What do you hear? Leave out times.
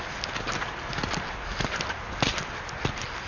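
A horse's hooves beating steadily as it moves under the rider.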